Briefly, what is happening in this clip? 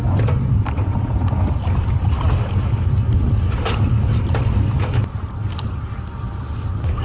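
Steady low rumble of a ship's engine running, with a few sharp knocks and clatter on top.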